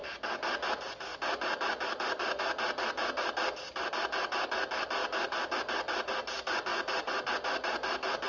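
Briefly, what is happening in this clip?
PSB7 spirit box sweeping through radio frequencies: a steady stream of static chopped into rapid, even pulses.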